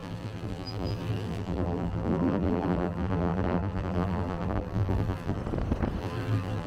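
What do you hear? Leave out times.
Town street traffic heard from a moving car: steady road and engine rumble, with three short horn toots from passing vehicles.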